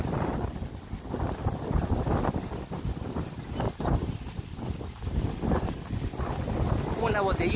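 Wind buffeting a phone's microphone on a moving bicycle: an uneven, gusting low rumble.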